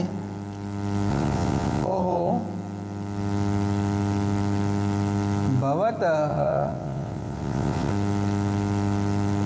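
A loud, steady electrical hum made of a low buzz with a stack of even overtones runs under everything. A man's voice speaks briefly twice over it, about two seconds in and again around six seconds.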